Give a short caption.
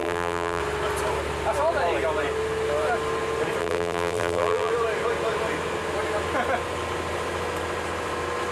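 Engine and drivetrain of a single-deck bus, heard from inside the passenger saloon while underway, with a steady whine that rises slowly in pitch as the bus gathers speed over a low engine rumble. Passengers talk in the background.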